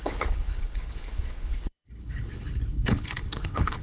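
Cardboard and paper packaging being handled, with a couple of light clicks; then, after a brief dropout, a quick series of sharp plastic clicks as the closed plastic trail camera case and its latches are handled.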